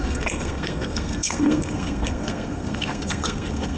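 Close-miked chewing of rice and mutton curry, a run of short wet mouth clicks and smacks, with fingers working the food on a steel plate.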